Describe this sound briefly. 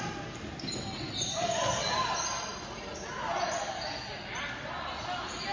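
Basketball being dribbled on a hardwood gym floor, with players, coaches and spectators calling and shouting in the gymnasium.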